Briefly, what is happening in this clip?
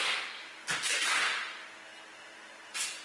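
A run of loud crashing bangs with ringing, clattering tails.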